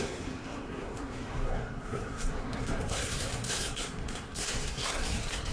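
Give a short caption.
Clear plastic pack wrappers crinkling as packs of baseball cards are opened, mixed with the rustle and slide of cards being handled, in irregular short crackles.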